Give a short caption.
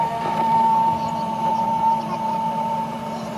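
Electric countertop blender motor running steadily with a high whine, blending a mint margarita.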